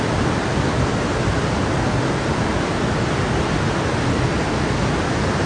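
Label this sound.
stream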